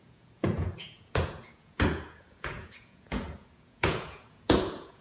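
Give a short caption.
Footsteps going down hardwood stairs.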